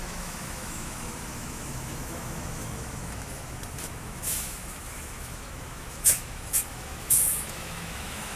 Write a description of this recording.
Standing in front of Patati Patata